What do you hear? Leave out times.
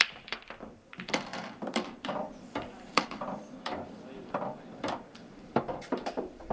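A hard pool break.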